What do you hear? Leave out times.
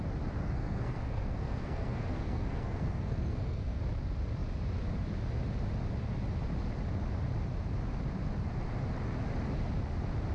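Kawasaki jet ski under way across choppy water: a loud, steady rush of wind buffeting the microphone over engine and water noise, heaviest in the low rumble, with no changes in speed.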